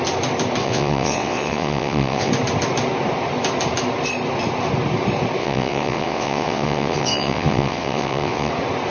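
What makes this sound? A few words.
shoe rack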